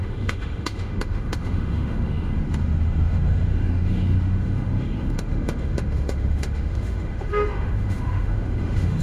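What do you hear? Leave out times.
Street traffic.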